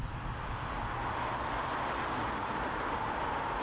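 Passenger train running: a steady low rumble with a rushing noise that grows louder over the four seconds.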